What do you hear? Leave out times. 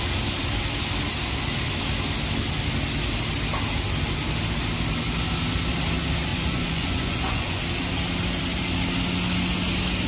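NCS/Ryko Radius touch-free car wash spraying foam and water over a car from its overhead gantry: a steady hiss of spray.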